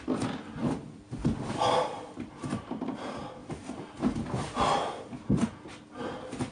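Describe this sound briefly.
A man breathing hard through exercise reps.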